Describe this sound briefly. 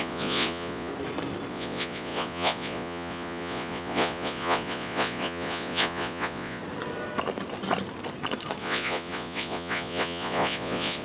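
Close-miked eating: crisp crunching bites and chewing of spice-crusted fried fish, with many sharp crunches spread throughout.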